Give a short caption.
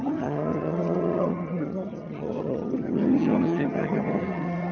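Cattle mooing: two long moos.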